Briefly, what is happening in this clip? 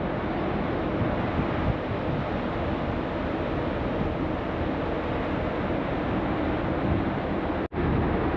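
Steady rushing of strong wind on the microphone together with the sea washing past a ferry in choppy water.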